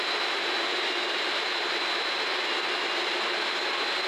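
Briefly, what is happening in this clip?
Steady rushing noise of electric trains running slowly through a station yard, with a thin, steady high whine above it.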